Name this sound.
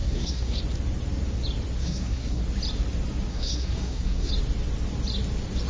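bird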